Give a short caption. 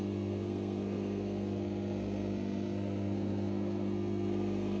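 Homemade hot-air rework station running, its blower giving a steady hum under an even hiss of air.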